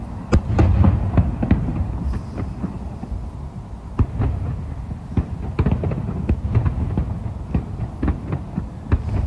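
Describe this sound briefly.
Aerial fireworks going off in an irregular string of bangs and crackling pops over a low rumble.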